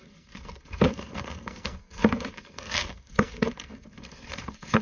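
Lumps of coal taken by hand from a plastic sack and dropped into a solid-fuel boiler's firebox: the sack rustles and the coal clatters in several separate handfuls.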